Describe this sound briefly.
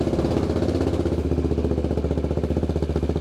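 KTM 390 Adventure's single-cylinder engine running steadily at low revs, with its intake snorkel removed.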